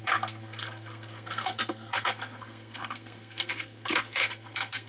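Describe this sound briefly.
Bar clamps being adjusted and tightened on a glued-up dovetail box: scattered sharp metallic clicks and knocks at an irregular pace. A steady low hum fades away over the first two-thirds.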